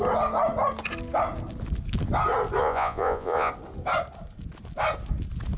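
Small Maltese dog barking and yipping in short, high bursts, several in quick succession at the start and again in the middle, then single barks spaced out.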